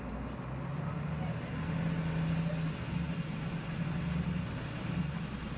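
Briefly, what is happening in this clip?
Volvo D7C six-cylinder diesel engine of a Volvo B7L single-deck bus, heard from inside the passenger saloon, idling steadily.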